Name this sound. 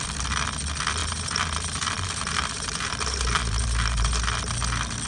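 model steam engine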